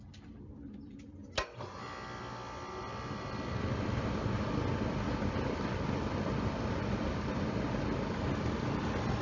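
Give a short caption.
Rheem central air-conditioning condenser unit running: the outdoor fan and Copeland Scroll compressor make a steady hum and whoosh.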